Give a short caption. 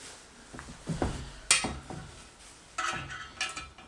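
Small metal fasteners and corner gussets clinking and tapping on a wooden table as they are handled and fitted together, with several separate sharp clicks spread through.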